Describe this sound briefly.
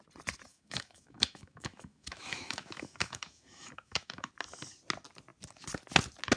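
Paper pages of a comic book flipped back and forth quickly by hand: irregular slaps and rustles of paper, with some rubbing from fingers handling the book close by.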